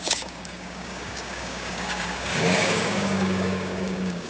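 A car engine rising in pitch and then holding a steady note for about two seconds, midway through, with a few handling clicks near the start.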